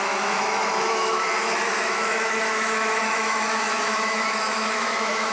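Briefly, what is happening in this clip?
Several Rotax Max 125 cc two-stroke kart engines running at racing revs together, a steady many-toned engine sound whose pitches drift slightly up and down as the karts lap the circuit.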